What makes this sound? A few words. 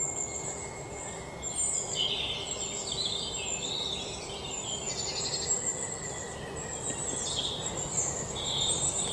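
bird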